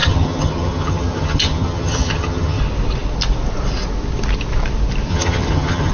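Close-miked eating: chewing, with scattered small clicks and crackles as cooked shellfish shell is picked apart by hand.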